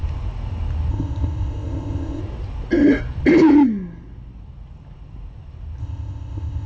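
A person clears their throat twice in quick succession about halfway through, the second rasp falling in pitch, over a steady low hum.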